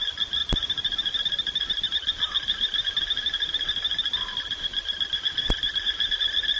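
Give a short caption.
Night chorus of insects and frogs.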